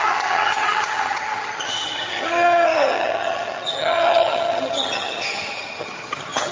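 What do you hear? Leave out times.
Basketball game sounds in an echoing gym.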